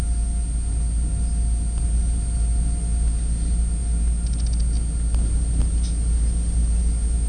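Steady low rumble of a train running at speed over a steel truss bridge, heard from inside the carriage: wheels on rails with a faint steady hum and a quick run of faint high ticks about four seconds in.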